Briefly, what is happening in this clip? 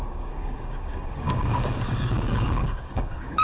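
Road and engine noise from inside a car cruising on a freeway.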